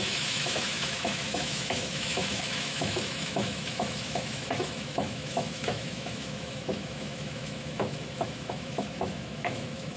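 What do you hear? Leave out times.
Chopped garlic sizzling in hot cooking oil in a pan, stirred with a wooden spatula that knocks and scrapes against the pan many times.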